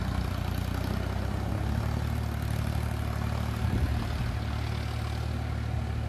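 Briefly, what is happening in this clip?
Sonalika DI 47 4x4 tractor's diesel engine running steadily under load while it drives a Shaktiman rotavator through wet paddy mud.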